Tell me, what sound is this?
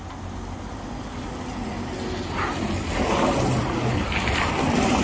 Sound effects > Vehicles
final bus 1
bus, hervanta, finland